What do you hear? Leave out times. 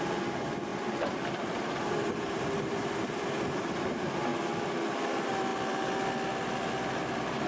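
Case SV300 skid steer's 3.2L four-cylinder turbo diesel running.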